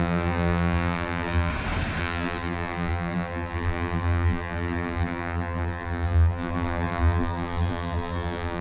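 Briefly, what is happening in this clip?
A car's engine hum and tyre noise on wet asphalt, heard from inside the moving car as a steady low drone.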